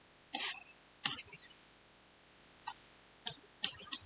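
Computer mouse and keyboard clicks: about seven short, sharp clicks at irregular intervals, several in quick succession near the end.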